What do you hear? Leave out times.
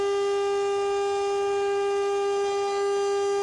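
Electric motor siren, which the uploader takes for an Elektror L141, sounding the German fire alarm signal.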